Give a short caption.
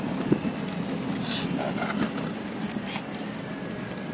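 Steady rolling rumble of small wheels and tyres on concrete paving slabs from a group of electric scooters, electric skateboards and an e-bike riding along together.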